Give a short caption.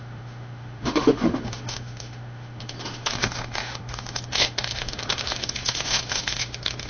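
A cardboard trading-card vending box being torn open by hand and its wrapped jumbo packs pulled out, with irregular tearing and crinkling of cardboard and foil wrappers over a steady low electrical hum.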